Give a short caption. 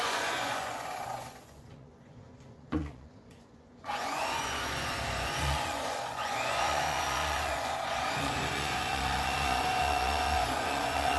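Electric fillet knife running in three bursts as it cuts crappie fillets: a steady motor buzz whose pitch wavers as the blades work through the fish.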